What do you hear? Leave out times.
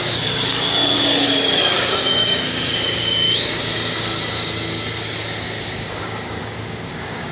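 Electric ducted-fan whine from a Freewing Mirage 2000 RC jet's 80 mm, 12-blade fan in flight. The high whine steps up and down in pitch as the throttle changes.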